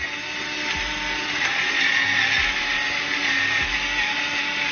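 Electric pepper grinder running, its small motor giving a steady hum with a grinding hiss as it grinds peppercorns into fresh cracked pepper.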